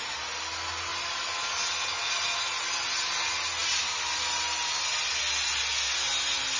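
Handheld electric circular saw cutting through timber, its motor whining steadily under load as the blade runs along the cut line; it stops suddenly at the very end.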